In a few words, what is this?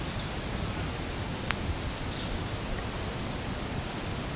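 insect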